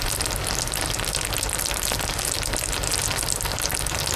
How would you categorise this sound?
Sound effects > Objects / House appliances